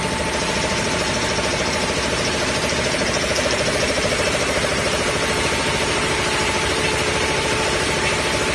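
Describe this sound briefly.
Bottle-cap compression moulding line running: a steady mechanical din with a motor hum and whine.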